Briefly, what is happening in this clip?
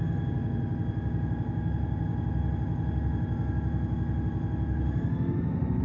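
Diesel engine of a Class 158 diesel multiple unit running under power as the train pulls away and accelerates, heard from inside the carriage.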